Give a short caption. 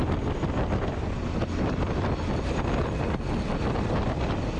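Steady wind rush on the microphone of a motorcycle cruising at about 60 mph, with engine and road noise underneath.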